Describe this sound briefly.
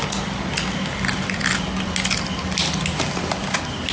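Hands handling a smartphone and its plastic packaging: scattered clicks, taps and crinkling of plastic wrap.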